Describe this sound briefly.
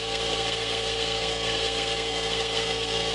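Steady hum of running shop machinery, holding several fixed tones with a hiss above them.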